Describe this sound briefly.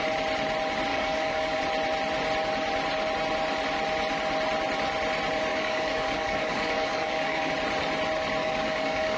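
Large log band sawmill running, with a steady whine over a mechanical hum.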